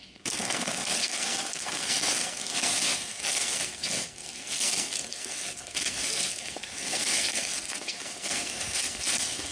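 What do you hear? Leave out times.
Dry fallen leaves and twigs crunching and crackling under footsteps as a person clambers through fallen branches.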